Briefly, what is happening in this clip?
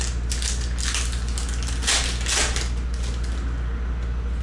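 Foil trading-card packs being torn open and crinkled, with the cards handled between them.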